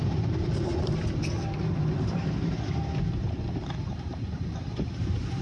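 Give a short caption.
Automatic car wash heard from inside the car: brushes and water spray working over the soaped windshield and body, a steady low rumble and swish.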